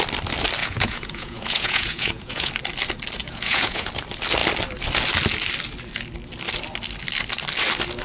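Shiny foil trading-card pack wrappers crinkling and tearing as they are ripped open, in irregular bursts.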